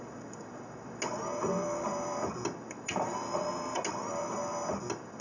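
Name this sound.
linear actuator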